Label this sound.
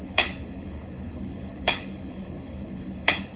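metronome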